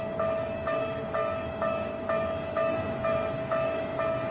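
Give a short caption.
Japanese level-crossing warning bell ringing steadily.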